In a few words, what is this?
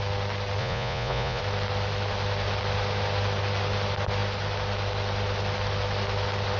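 liquid pouring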